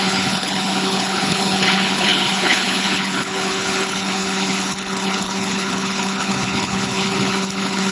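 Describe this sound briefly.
A robotic MIG welding arc hissing and crackling steadily over a steady machine hum.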